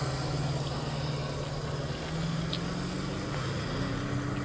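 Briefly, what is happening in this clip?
Brushed 540 electric motor and gear drivetrain of a 1/10-scale RC crawler truck running as it drives over gravel.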